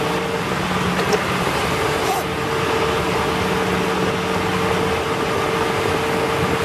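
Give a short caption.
Car-cabin road noise while driving on a wet, slushy highway: steady tyre hiss under an engine drone.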